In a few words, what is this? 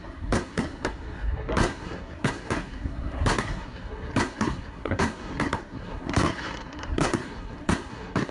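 fireworks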